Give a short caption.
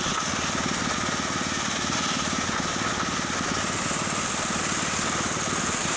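Bandsaw running steadily while its blade cuts small wooden blocks: a constant motor and blade hum with a steady whine.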